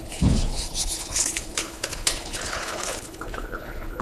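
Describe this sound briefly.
Scattered light clicks, knocks and clatter of objects being handled out of sight.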